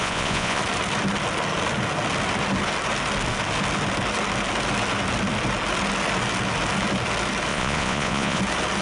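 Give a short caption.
Heavy rain beating on a car's roof and windscreen, heard from inside the cabin, with the car's engine running underneath as a steady low hum.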